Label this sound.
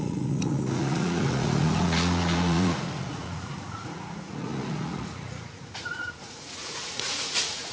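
vehicle engine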